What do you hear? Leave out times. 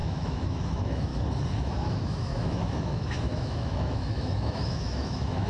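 Radio-controlled electric short course trucks with 17.5-turn brushless motors racing on an indoor dirt track.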